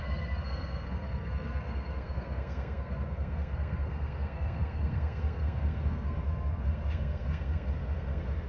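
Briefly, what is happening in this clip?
Norfolk Southern diesel locomotives pulling an intermodal train slowly past: a steady low rumble that grows gradually louder as the train comes closer.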